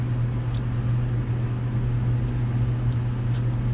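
Steady low hum of room noise with a few faint, light ticks, about four in all, as a small magnet-wire toroid and its leads are handled.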